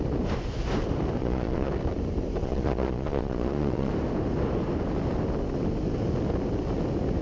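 Wind buffeting the microphone of a motorcycle riding at freeway speed: a loud, steady low rumble of wind and road noise, with a few brief stronger gusts about a half and two and a half seconds in.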